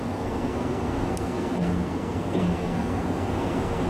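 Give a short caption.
Interior running noise of a Kintetsu 23000 series Ise-Shima Liner train on the move: a steady rumble and hum, with a few light clicks from the wheels over the track.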